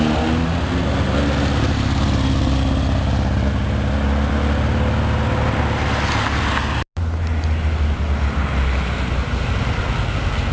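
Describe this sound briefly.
Seven-style lightweight sports cars driving past one after another, their engines' revs climbing and dropping several times as they pull away and change gear, over a steady low engine rumble.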